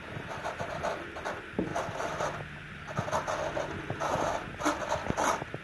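Tiny 5 g micro servos whirring faintly in short, irregular bursts, several times, as they move the glider's tail control surfaces; the loudest bursts come about four and a half seconds in.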